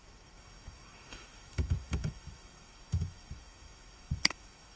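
Computer keyboard and mouse clicks: a few soft key taps near the middle, then one sharp mouse click about four seconds in.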